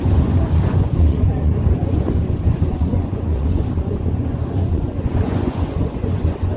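Passenger ferry under way: the engine runs with a steady low hum while water rushes past the hull and wind buffets the microphone.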